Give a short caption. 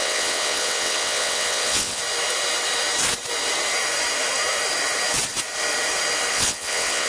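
Table saw fitted with a dado stack running steadily and cutting dados into wooden hive pieces.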